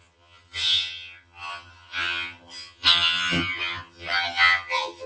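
Human voice sounds: a few short breathy, hissing bursts, the loudest about two and a half seconds in, then pitched voice-like sounds with gliding pitch over the last two seconds.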